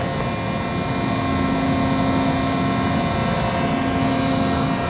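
Steady hum of running machine-shop equipment, holding several fixed tones. A brief paper rustle comes at the very start as a manual's pages are turned.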